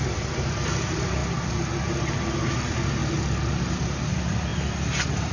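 Steady outdoor background noise: a low rumble under an even hiss, with one sharp click about five seconds in.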